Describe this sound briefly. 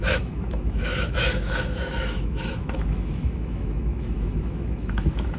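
Rotary cutter blade rolling through folded four-way-stretch swim fabric onto a cutting mat, in a run of short, irregular cutting strokes.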